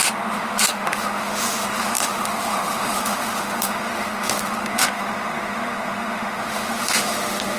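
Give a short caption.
A steady electrical-sounding hum with irregular sharp crackles and clicks scattered through it.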